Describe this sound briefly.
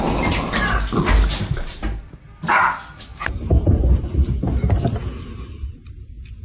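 Small fluffy dog growling and barking at mail coming through the front door's letter slot.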